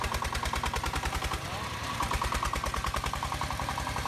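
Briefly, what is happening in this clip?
Single-cylinder diesel engine of a công nông farm cart chugging at idle.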